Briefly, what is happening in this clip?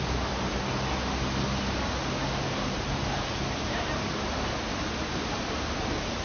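Steady rush of water at a canal lock.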